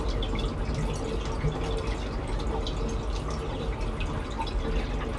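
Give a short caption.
Steady trickling and dripping of water from a reef aquarium's circulation, many small drips and splashes, over a faint steady hum.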